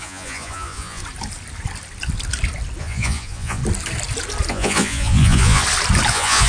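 Wind buffeting the microphone of a hand-held phone. It is faint at first, then comes in stronger gusts of low rumble through the second half, with a few sharp handling clicks.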